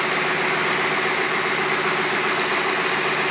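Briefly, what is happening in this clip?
2011 Mercedes GP Formula 1 car's 2.4-litre V8 being started.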